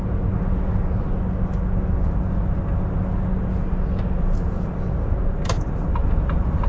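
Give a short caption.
Inside the cab of a Volvo FH460 truck, its 13-litre six-cylinder diesel and the road noise making a steady low rumble as the truck slows down.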